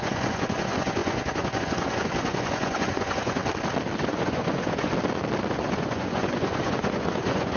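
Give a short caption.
Helicopter heard from on board: a steady, rapid rotor chop mixed with rushing air.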